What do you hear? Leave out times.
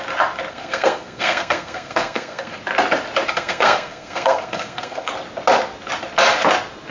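Packaging being handled: an irregular string of sharp clicks, taps and rustles as a corded earbud headset is worked loose from its black packaging tray.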